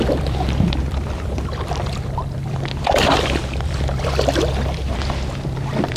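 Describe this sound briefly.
Water sloshing and trickling against a small fishing boat, over a steady low hum.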